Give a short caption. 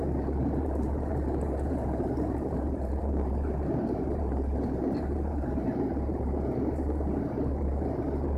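Cabin noise inside a Bombardier Dash 8-100 twin-turboprop airliner on descent: a loud, steady engine and propeller drone with a strong low hum and airflow rush.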